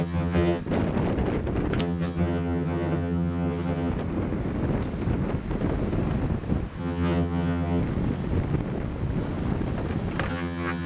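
Wind buffeting the camera's microphone on the open top deck of a moving tour bus: a steady low rumble of noise, with a few brief knocks.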